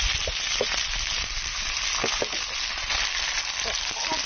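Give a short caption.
Masala-coated fish frying in oil on a flat iron pan: a steady high sizzle with a few scattered pops and crackles.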